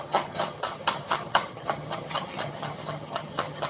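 Chef's knife chopping garlic on a wooden cutting board: a quick, even run of knocks, about four a second.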